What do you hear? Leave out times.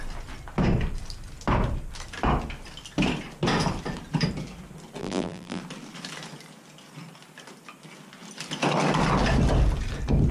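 Brickwork being broken out of a fireplace opening.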